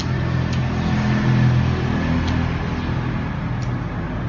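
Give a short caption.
A steady low engine drone runs throughout, with a few faint sharp clicks scattered through it.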